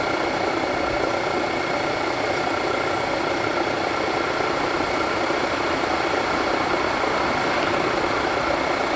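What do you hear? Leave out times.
A vehicle engine idling steadily, an even hum that does not change.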